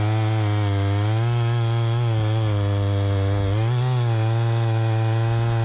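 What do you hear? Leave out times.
Husqvarna Rancher 455 two-stroke chainsaw idling.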